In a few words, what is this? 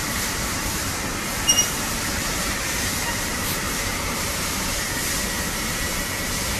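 background hiss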